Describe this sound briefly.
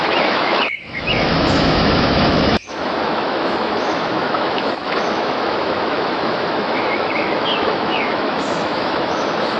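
A waterfall's rushing water, a steady dense noise.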